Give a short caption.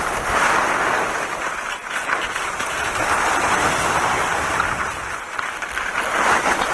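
Skis hissing and scraping over wet snow on a downhill run.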